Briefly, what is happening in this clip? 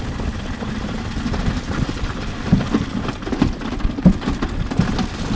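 A drum kit and an electric guitar being dragged over wet asphalt, picked up through the guitar's line output and a drum overhead mic: a harsh, steady scraping rattle over a low drone.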